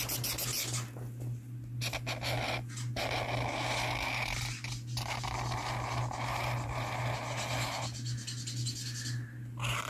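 Felt-tip marker colouring on sketchbook paper: quick back-and-forth scribbling strokes, several a second, for about the first second, then longer scratchy strokes broken by brief pauses.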